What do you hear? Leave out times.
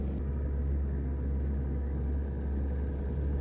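1981 Johnson Seahorse 15 HP two-stroke, twin-cylinder outboard motor idling steadily in neutral. It is a good-running motor after a carburetor cleaning and new spark plugs.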